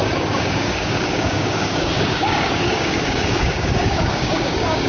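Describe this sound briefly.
Steady wind rumble on the microphone, with faint voices of people talking in the background.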